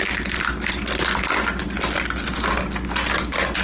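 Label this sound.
foil wrapper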